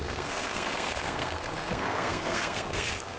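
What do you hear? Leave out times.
Wind buffeting the microphone in a steady rush.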